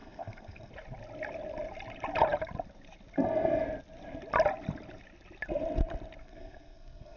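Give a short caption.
Muffled underwater sound of water moving and bubbling against a submerged camera as a swimmer strokes close by, with a steady hum and scattered brief knocks.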